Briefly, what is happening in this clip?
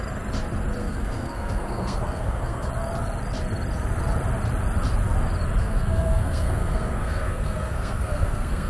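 Wind buffeting the camera microphone outdoors.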